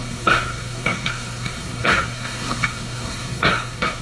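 A guide drum pattern from Logic Pro X played through a MacBook's built-in speakers, heard only faintly as a light, uneven ticking of thin drum hits with no low end.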